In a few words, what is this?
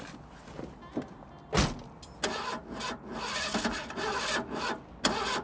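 car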